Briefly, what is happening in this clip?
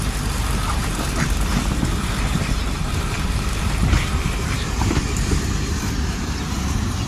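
Steady low mechanical hum and rumble, with a few light knocks and rustles scattered through it.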